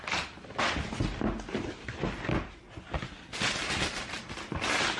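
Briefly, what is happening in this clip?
A cardboard shoebox and its paper wrapping being unpacked by hand: rustling and crinkling, broken by a run of sharp knocks and bumps as the box and its lid are handled.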